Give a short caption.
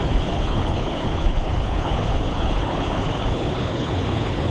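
Boeing 787 Dreamliner's jet engines idling as it taxis and lines up on the runway.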